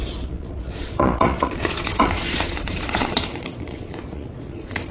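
A stainless steel saucepan and spatula clinking sharply against glass baking dishes four or five times as blackberry filling is poured out, followed by the soft wet slosh of berries and syrup sliding into the dish.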